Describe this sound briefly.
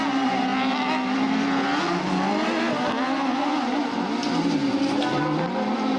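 Several 1600-class autocross buggies racing together on a dirt track, their engines revving high and dropping over and over. The overlapping engine notes keep sweeping up and down.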